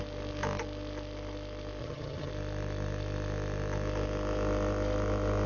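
Brushless permanent-magnet motor under STM32 field-oriented control, spinning steadily at about 3,000 rpm. It gives a whine of several steady tones over a low hum, with a short tap about half a second in.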